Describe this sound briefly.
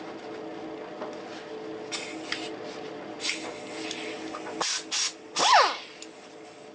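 Scotch-Brite abrasive pads scrubbing the cast-iron block of a GM 3.8L V6 clean, in short irregular strokes.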